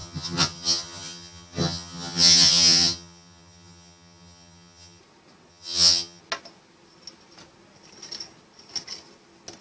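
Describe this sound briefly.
Workshop handling noise.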